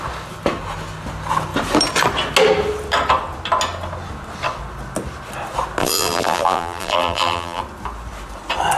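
Steel wrench clinking and tapping on steel hydraulic fittings as a feed-line fitting is threaded into the loader valve and tightened: irregular metallic clicks and knocks, the loudest a brief ringing clatter about five and a half seconds in.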